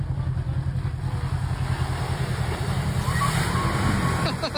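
An off-road vehicle's engine running with a steady low rumble.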